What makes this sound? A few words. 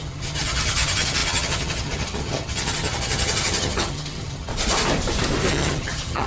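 paintbrush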